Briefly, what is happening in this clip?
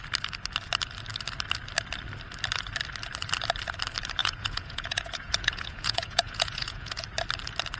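Raindrops hitting the camera in a rapid, irregular ticking, over the steady low sound of a Honda XR150 motorcycle running at road speed with wind and tyre spray on the wet road.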